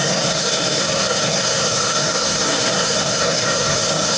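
Power saw running steadily as it cuts into the steel body of a garbage truck, a constant high grinding hiss over an even machine tone.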